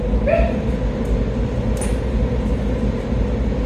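Steady room hum, like a ventilation or air-conditioning unit running, with a brief voiced call about half a second in and a light click about two seconds in.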